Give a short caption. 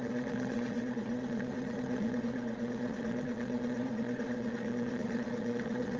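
Brastemp BWK16 16 kg top-load washing machine running mid-cycle with a steady, unbroken electric hum.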